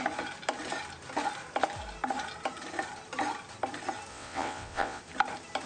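Makhana (fox nuts) being stirred and turned with a wooden spatula in a non-stick kadhai. Quick scraping and rattling strokes, about two a second, over a light sizzle of the roasting oil, with a few low thumps.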